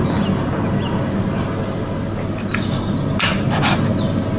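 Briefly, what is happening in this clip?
Steady background hiss with a few faint chirps.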